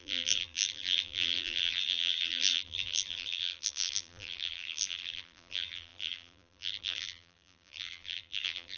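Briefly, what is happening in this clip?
A flock of budgerigars chattering.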